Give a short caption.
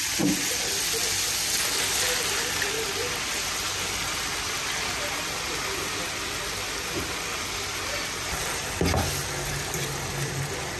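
Browned minced beef sizzling steadily in a frying pan while tomato pasta sauce is poured in from a jar and stirred through.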